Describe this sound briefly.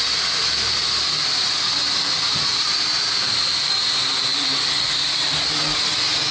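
M57C toy quadcopter's motors and propellers whining steadily at a high pitch as it flies.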